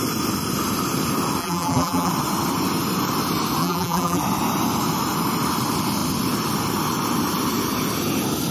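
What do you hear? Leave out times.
Propane weed-burner torch: a low hiss.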